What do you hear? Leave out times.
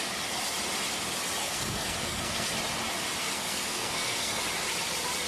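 Bulleid Battle of Britain Pacific steam locomotive No. 34081 moving off with steam hissing loudly and steadily from around its cylinders.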